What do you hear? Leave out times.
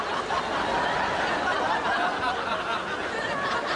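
Audience laughter that swells up suddenly and carries on.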